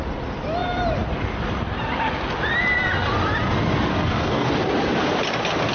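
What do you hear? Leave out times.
Philadelphia Toboggan Coasters wooden roller coaster train rumbling along its track, with riders' voices and shouts over it.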